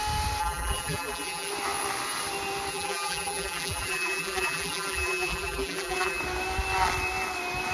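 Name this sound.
chainsaw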